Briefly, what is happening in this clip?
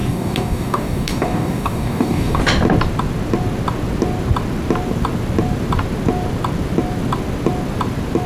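Homemade fence energiser made from an automotive flasher relay and ignition coil, ticking steadily as the relay switches the coil on and off, with a few brief rustles of handling.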